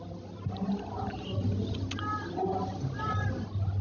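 A faint voice on an old 1982 tape recording, an audience member asking a question, over a steady low hum. Two sharp clicks come at about a second in and a little past halfway.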